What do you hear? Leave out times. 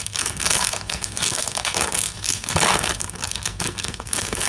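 Foil wrapper of an Adrenalyn XL trading-card packet crinkling and crackling as it is torn open and the cards are pulled out.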